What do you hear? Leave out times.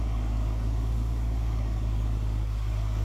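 Heavy diesel engine of earthmoving machinery running steadily under load, a loud, deep, unbroken drone.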